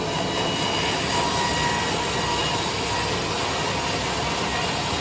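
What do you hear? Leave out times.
Sawmill band saw cutting lengthwise through a large teak log: a steady, loud rush of sawing noise with a steady high whine running through it.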